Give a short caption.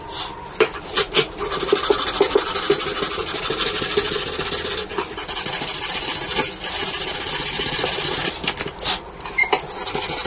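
Sandpaper scraping over a rusty steel hammer head, sanding the rust off: a rasping hiss, sometimes in long steady stretches and sometimes in short strokes, with many sharp clicks and knocks between them.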